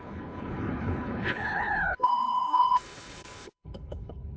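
A rising rush of noise with a brief falling cry from a voice, then a steady high beep for under a second, then a burst of loud static that cuts off suddenly: an edited-in beep-and-static transition effect.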